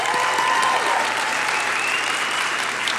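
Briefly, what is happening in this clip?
Audience applauding steadily after an award winner is named. The applause swells in just before this point.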